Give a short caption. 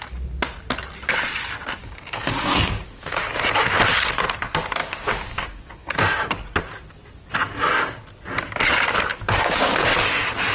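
Hands handling clear plastic highlighter boxes: a run of sharp taps and clicks on the plastic.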